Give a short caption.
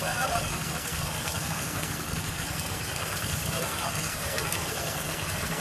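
Engine-driven irrigation water pump running steadily, with water gushing from its outlet pipe.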